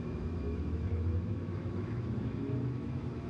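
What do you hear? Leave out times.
Siemens S70 light rail vehicle pulling away from a station, heard from inside the car.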